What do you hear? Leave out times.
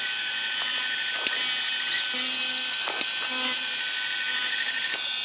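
Milling machine spindle running as an end mill faces off the tops of two cast model steam engine cylinders in a vise. The motor whine is steady and high.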